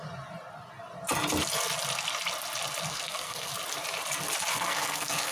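Poha kachori deep-frying in hot oil in a pan: the oil starts sizzling suddenly about a second in as the kachori goes in, then keeps up a steady sizzle with many small crackles.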